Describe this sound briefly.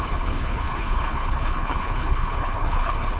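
Steady low rumble of vehicle engines waiting at a red light.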